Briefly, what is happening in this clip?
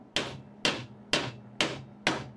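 Small hammer tapping a steel punch to drive staples deeper into the corner of an oak clock case.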